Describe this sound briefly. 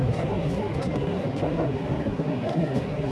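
Interior running noise of an Ōigawa Railway electric train, a former Kintetsu unit, moving along the line: a steady rumble with a few faint wheel clicks.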